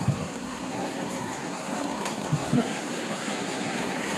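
Steady rushing noise of riding a bicycle along a tarmac road, with a short low thump at the start and a few softer thumps around the middle.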